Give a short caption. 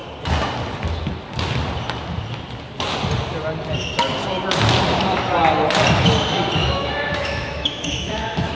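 Badminton play on an indoor court: sharp, irregular cracks of rackets hitting a shuttlecock and the thuds of players' footfalls on the court, over indistinct chatter from people in the hall.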